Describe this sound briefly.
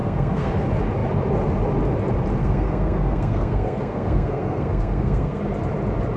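Alstom MF77 steel-wheeled metro train running at speed through a tunnel, heard from inside the passenger car: a loud, steady rumble and rolling noise with a thin, steady whine above it.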